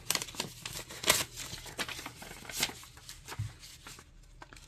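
A sheet of paper rustling and crackling as it is pulled from a notepad and handled, with several sharp crackles in the first three seconds before it goes quieter.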